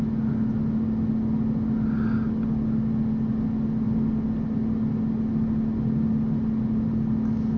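A steady machine hum with a constant low droning tone, unchanging throughout.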